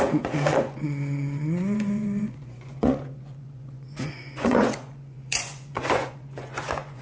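Stiff plastic packaging being handled: a run of clicks and rustles, then a few separate sharp knocks as the black plastic insert tray is lifted out and set down. A steady low hum runs underneath.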